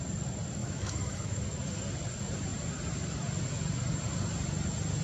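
Steady deep rumble with an even hiss over it, and a faint click about a second in.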